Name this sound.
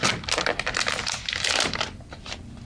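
hair rustling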